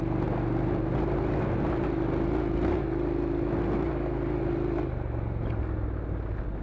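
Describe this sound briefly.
Honda NC700's 670 cc parallel-twin engine running as the motorcycle rides slowly over a rough dirt track.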